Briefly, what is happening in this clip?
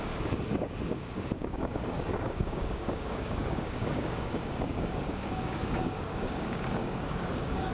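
Steady road traffic noise with vehicle engines running, and people talking in the background.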